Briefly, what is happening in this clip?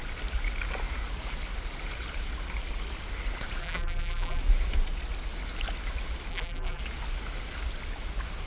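Paddling an Ocean Kayak Prowler Elite 4.5 sit-on-top kayak on calm sea: the paddle blades dip and water trickles and drips off them along the hull.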